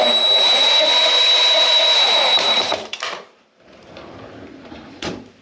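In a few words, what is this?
drill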